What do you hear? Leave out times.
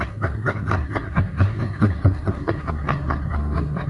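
Rapid, irregular quiet clicking and wet ticking as a thin stick is jabbed over and over into oil-soaked earth in a tin container, working the oil down into the soil, over a low steady hum.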